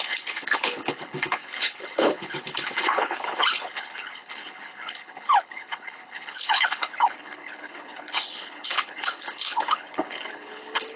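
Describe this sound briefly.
People eating: irregular chewing and lip-smacking, with chopsticks clicking against porcelain bowls.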